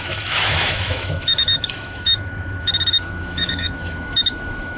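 Handheld metal-detecting pinpointer probe beeping in short, irregular bursts as it is worked over a shallow target in the soil, over a steady high tone. A brief scraping rustle comes about half a second in.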